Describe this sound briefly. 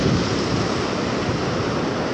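Ocean surf washing in and out at the shoreline in a steady hiss.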